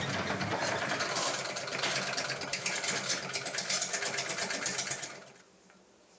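Industrial centrifugal spin dryer running, its basket whirling a load of mock drumsticks: a steady motor hum with fast rattling. The sound drops away sharply about five and a half seconds in.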